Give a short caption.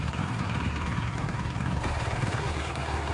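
A small engine running steadily at a low, even speed, its character shifting abruptly a few times.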